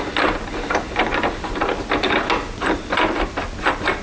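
Irregular light metallic clicks and ticks, some in quick clusters, from a steel ER32 collet nut with a drill bit in its collet being handled and started onto the threads of the collet chuck.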